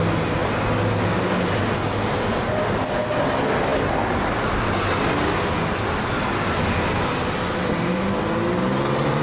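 Busy street traffic with double-decker buses passing close by. Near the end a bus engine climbs in pitch as it pulls away.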